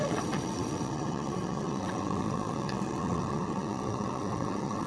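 JCB 3DX backhoe loader's diesel engine running steadily under hydraulic load as the arm digs and lifts a bucket of soil, easing off slightly about five seconds in.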